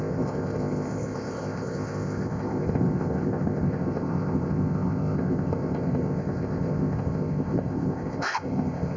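Steady engine and road noise heard from inside a charter bus cabin at highway speed. About eight seconds in there is a brief sharp sound with a quick upward sweep.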